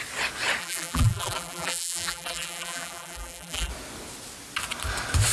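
Cardstock being handled and glued: paper rustling and sliding, light scratches and scattered small taps and clicks, with a soft knock and a brief rustle about one and a half seconds in as the layers are pressed down onto the table.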